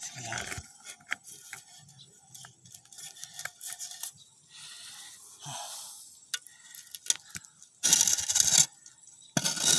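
Handling noise from a phone being set in place and adjusted: scattered scrapes, rubs and light clicks, then two loud rubbing scrapes near the end as it is moved close up.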